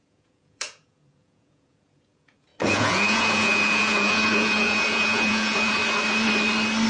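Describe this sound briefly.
Countertop electric blender blending a thick milk-and-cheese mixture.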